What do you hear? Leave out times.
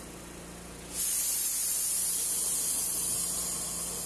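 Traditional Lisbon tram running along the street, a steady motor hum with low tones.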